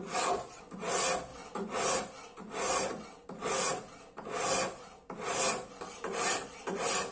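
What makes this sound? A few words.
file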